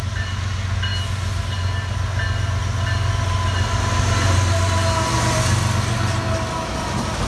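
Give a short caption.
Freight train cars rolling over a bridge with a steady rumble.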